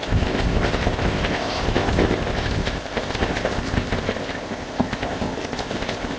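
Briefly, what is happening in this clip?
Wind noise on the microphone with the rattling and knocking of a bike ridden over a rough off-road trail.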